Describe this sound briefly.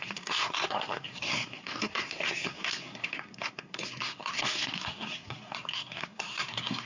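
Sheets of neon paper rustling and crinkling as hands fold and crease them flat on a table. Irregular scrapes and sharp crackles come in quick clusters, with brief lulls between them.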